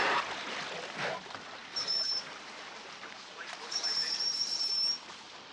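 Water splashing as a beluga surfaces, then beluga whistles: a short high steady whistle about one and a half seconds in and a longer one of over a second near the end.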